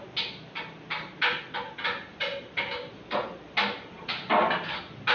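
Light clinks and scrapes of a spoon against a plate and serving bowl during eating, short and repeated several times a second.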